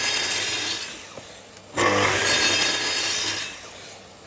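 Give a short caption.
Plunge-cut track saw making short bevelled cuts into birch plywood.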